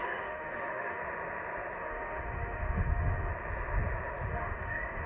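Static hiss from an amateur radio transceiver's speaker while it listens on an empty band, with a few faint steady tones in it. Gusts of wind rumble on the microphone in the second half.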